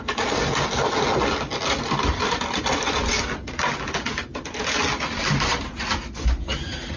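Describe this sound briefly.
Irregular small clicks, taps and scratchy rustles of things being handled on a desk, with no steady rhythm.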